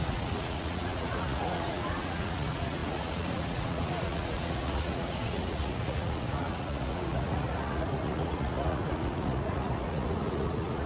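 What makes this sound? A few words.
ambient noise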